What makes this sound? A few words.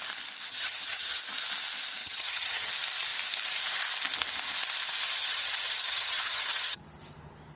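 frying food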